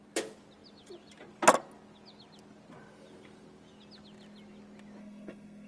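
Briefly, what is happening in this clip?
Scattered sharp clicks and clinks of steel winch-cable hardware and locking pliers being handled and set down on a wooden board.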